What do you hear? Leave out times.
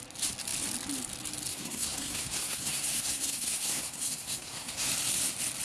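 Thin clear plastic bag crinkling and rustling continuously as it is handled and pulled open from around a football helmet, with many small sharp crackles.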